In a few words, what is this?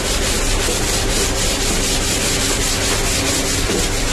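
blackboard eraser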